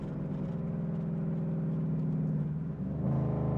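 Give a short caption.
Dodge Durango R/T's 5.7-litre Hemi V8 running under way, a steady drone whose pitch steps up or down several times as the transmission shifts.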